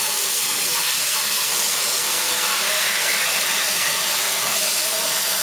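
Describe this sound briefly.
Cheap 40 amp plasma cutter cutting thin stainless steel sheet: a loud, steady hiss of the air and arc at the torch.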